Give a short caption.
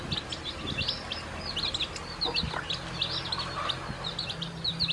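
Newly hatched chicks peeping continuously, a dense chatter of short high chirps.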